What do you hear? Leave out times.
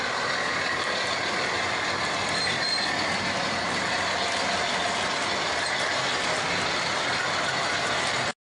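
Model trains running on a model railway layout: a steady hum from the small locomotive motors and the rattle of wheels on the rails.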